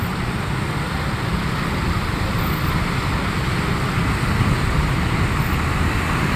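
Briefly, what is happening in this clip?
Street traffic: a steady hum of small motorcycle and scooter engines and tyres, with the odd car and light pickup truck passing.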